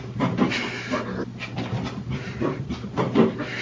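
A dog panting in quick, irregular breaths as it moves around in the hallway, over a low steady hum.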